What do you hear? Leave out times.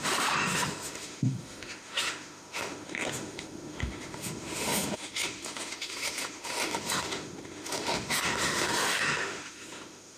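Packaging being handled and unwrapped at close range.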